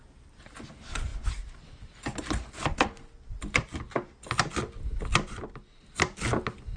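Kitchen knife chopping a pepper on a cutting board: an irregular run of sharp knocks, many with a dull low thud.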